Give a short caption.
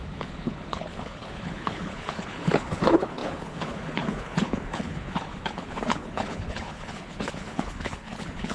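Hoofbeats of an off-the-track Thoroughbred moving along a dirt and grass trail, many quick irregular strikes over a steady low rumble of wind on the microphone.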